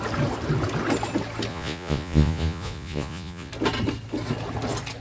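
Sea water trickling and splashing around a fishing boat, over a low steady hum, with scattered small clicks and knocks.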